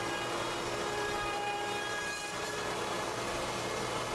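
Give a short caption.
Handheld router running under load as it cuts a 12-to-1 scarf slope into white ash gunnel stock in a scarfing jig: a steady motor whine over the noise of the bit chewing wood.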